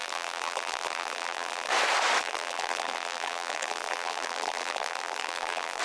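Large audience applauding: dense, steady clapping that holds level throughout.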